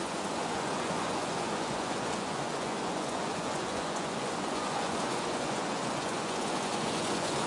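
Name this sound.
rain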